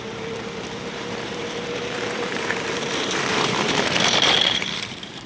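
A road vehicle approaching and passing close by, growing louder to a peak about four seconds in with a steady hum and a hiss, then fading. Near the end it gives way abruptly to a low steady rumble.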